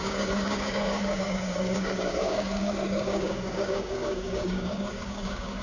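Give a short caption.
Märklin Z-scale 4-6-0 steam locomotive running around the track, its small electric motor and gears making a steady buzzing whine with a low hum.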